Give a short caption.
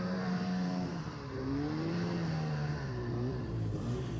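Vintage two-stroke snowmobile engine running under way.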